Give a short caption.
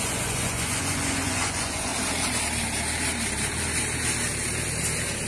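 A motor vehicle engine running steadily.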